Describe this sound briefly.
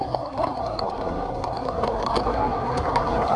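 Wind rushing over an action camera's microphone with tyres rolling and rattling over a gravel dirt road on a downhill ride, with many small knocks throughout.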